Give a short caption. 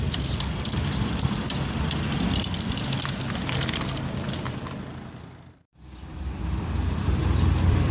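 Car tyre rolling slowly over gritty asphalt over a low engine hum, in four short takes split by brief silences. In each take the tyre crushes a small plastic object, with clusters of sharp cracks and crunches: a lip-gloss bottle, a plastic Coca-Cola bottle and a plastic tube.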